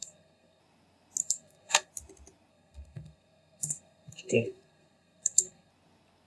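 Computer mouse and keyboard clicks: about half a dozen separate sharp clicks, spaced a second or more apart.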